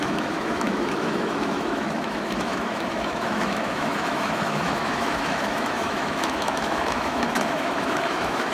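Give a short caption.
Model train running along its track: a steady rolling and motor noise, with a few sharp clicks scattered through it.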